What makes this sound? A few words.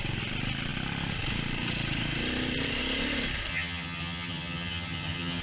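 motorcycle engine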